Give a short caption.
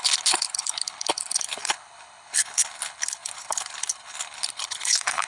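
Light metallic clicks and scrapes of hand work on a fitting at the top of a Bridgeport mill's turret, irregular and scattered.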